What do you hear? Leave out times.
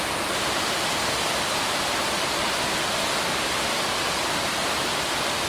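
A steady, even hiss of background noise that holds at one level throughout, with no other events.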